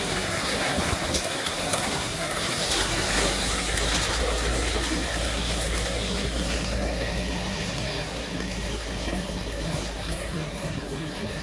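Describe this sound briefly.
White half-track's straight-six gasoline engine running as the vehicle drives slowly off.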